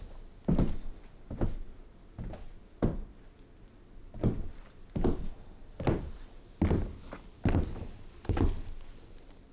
Sound effects > Human sounds and actions
Walking away from and towards the mic wearing heavy steel-toes workboots on a wooden floor. Recorded with a Zoom F3 Field Recorder.